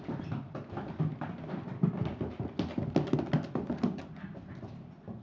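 Small dogs in dog shoes climbing carpeted stairs: a quick, irregular run of soft knocks and taps from their shod feet, busiest in the middle and thinning out near the end.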